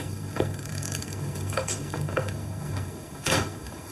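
Steel screwdriver shaft, pushed through the brass end cap of a Precihole PX100 PCP air rifle and used as a tommy bar, clicking and tapping against the metal as the cap is turned to unscrew it. A few light clicks, then one sharp, louder click about three and a half seconds in.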